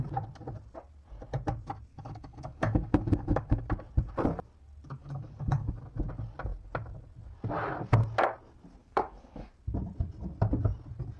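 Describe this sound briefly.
Irregular knocks and thumps of flat-pack drawer panels being handled and fitted together during drawer assembly.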